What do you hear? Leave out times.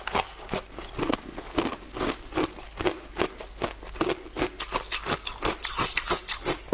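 Frozen passion fruit ice being bitten and chewed close to the microphone: a continuous run of many sharp, brittle crunches.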